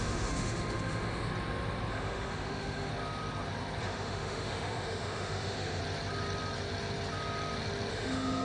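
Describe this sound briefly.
Heavy diesel lifting machinery running steadily with a low rumble.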